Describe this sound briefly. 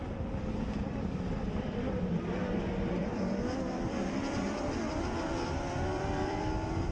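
Mod Lite dirt-track race car's engine at racing speed, heard from inside the cockpit.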